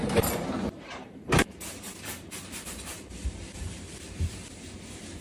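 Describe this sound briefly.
Dishes and kitchenware clattering and knocking as a kitchen is cleared after a meal.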